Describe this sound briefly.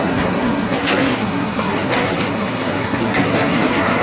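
Road traffic passing close by: cars.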